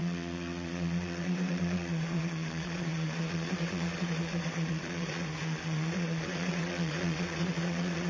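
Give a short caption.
Scratch-built tricopter's electric motors and propellers buzzing steadily in flight, heard close up from the onboard camera.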